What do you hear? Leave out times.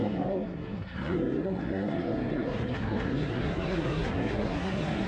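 85cc two-stroke motocross bikes on the track, engines revving up and down over and over as the riders work the throttle.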